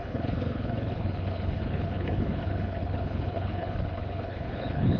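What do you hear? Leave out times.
Yamaha Serow dual-sport motorcycle's single-cylinder four-stroke engine running at low speed on a gravel track.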